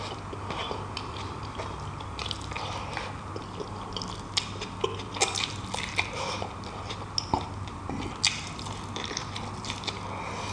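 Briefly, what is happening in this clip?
Close-miked chewing and mouth sounds of a man eating beef bulalo and rice, with many short sharp smacks and clicks of the lips and mouth.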